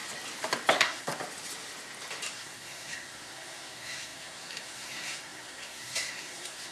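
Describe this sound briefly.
Light clicks and taps of a steel woodcarving tool being handled.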